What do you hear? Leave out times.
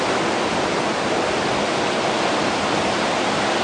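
Ocean surf washing over a rocky shore: a steady, even hiss that swells slightly now and then.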